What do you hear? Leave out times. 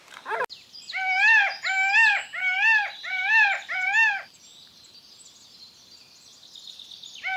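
Indian peacock calling: two runs of about six loud, rising-and-falling wails.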